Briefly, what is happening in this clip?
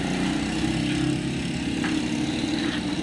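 An engine running steadily at a constant speed, a low even hum with no change in pitch.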